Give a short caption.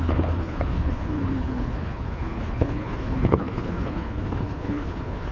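Distant aerial fireworks display: shells bursting in irregular booms and crackles, over a steady low rumble of traffic.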